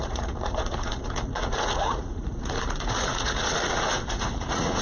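Rustling and crinkling of craft supplies being handled and rummaged through, with a light knock about four seconds in.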